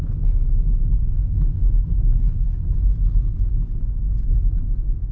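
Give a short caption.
Steady low rumble inside the cabin of a BMW 218i Active Tourer (F45) driving in city traffic: road noise and its 1.5-litre petrol engine.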